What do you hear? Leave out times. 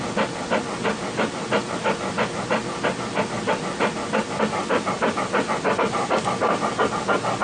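A dog panting.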